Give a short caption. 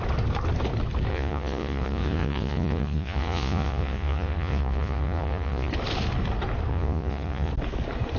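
Mountain bike riding fast down a rough trail: wind buffeting the microphone with a steady low rumble, over tyre noise on the dirt and frequent clicks and knocks from the bike.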